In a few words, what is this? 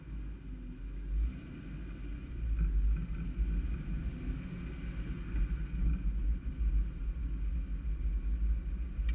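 wind noise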